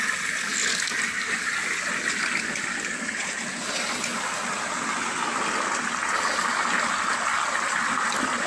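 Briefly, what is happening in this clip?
A stream running over stones, a steady gentle rush, with light clicks and scrapes of a knife carving olive wood.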